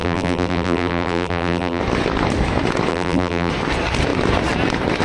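Fireworks display in full barrage: many aerial shells bursting and crackling at once, the reports overlapping into a continuous rumble with no pause.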